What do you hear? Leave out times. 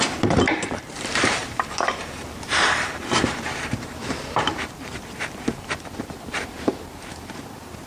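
Scattered light clicks, knocks and rustles of hands pulling the near oil hose and its clamp off the external CVT oil filter of a Nissan Murano Z51.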